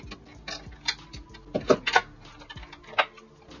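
Thumb screws on a PC case's power supply mounting frame being undone and the metal frame lifted away: a scattered series of small clicks and ticks, a few sharper ones around one to two seconds in.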